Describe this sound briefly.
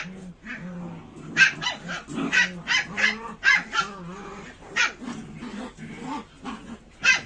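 A pack of dogs jostling together, barking and yipping in short sharp bursts over low, steady growling.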